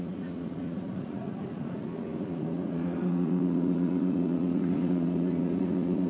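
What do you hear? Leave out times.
Cabin sound of a 2009 Orion VII NG diesel-electric hybrid city bus: a steady running hum from the drive.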